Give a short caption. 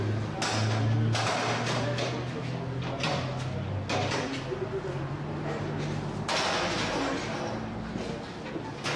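Wooden festival benches and tables with folding metal legs being carried, set down and shifted on cobblestones.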